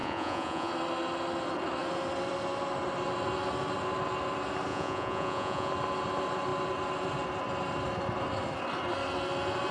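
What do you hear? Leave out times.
Sur-Ron electric dirt bike's motor whining as it accelerates.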